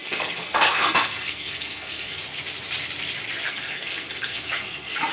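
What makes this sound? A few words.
pots and pans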